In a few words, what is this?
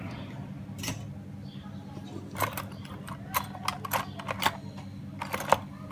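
hand tools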